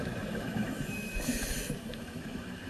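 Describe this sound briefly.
A scuba diver breathing through a regulator, heard underwater: a steady muffled hiss.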